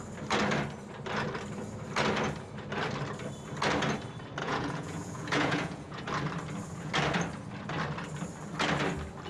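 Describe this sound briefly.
Wire-bending machine for tea strainers running, feeding and bending steel wire with a regular cycle of metal clanking.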